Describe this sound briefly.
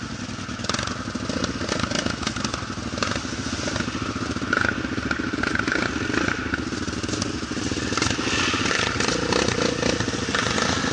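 Quad (ATV) engine running under way, its level and revs rising and falling.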